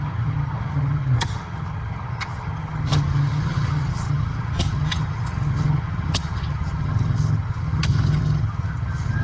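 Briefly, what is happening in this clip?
A pickaxe chopping into dirt.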